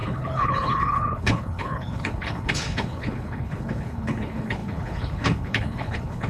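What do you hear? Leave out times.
Backyard hens making a few soft, wavering clucks and trills, with many irregular sharp taps and a steady low rumble underneath.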